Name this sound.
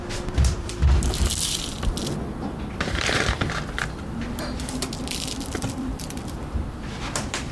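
pigeon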